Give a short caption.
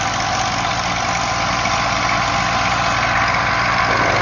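Massey Ferguson 240 tractor's three-cylinder diesel engine running steadily under load while it drives a grain thresher.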